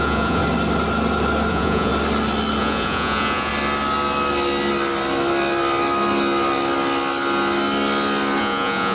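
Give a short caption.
Spindle moulder running and cutting a profile into the edge of a wooden workpiece fed by hand against its spinning cutter. The sound is steady.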